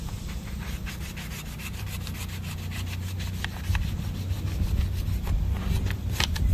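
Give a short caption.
Cloth and hands rubbing on a brass steam whistle as it is polished.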